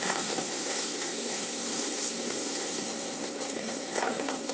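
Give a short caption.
Beaten eggs sizzling in oil in a non-stick frying pan on low heat, with a wooden spatula poking and scraping them as they scramble. The sizzle is a steady hiss.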